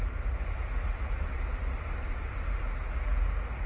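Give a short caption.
Boeing 737-800 flight-deck noise in flight: steady rushing airflow and engine drone over a heavy low rumble that wavers, while the aircraft is bumped about in gusty turbulence on approach.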